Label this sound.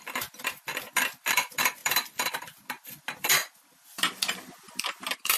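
cheese grater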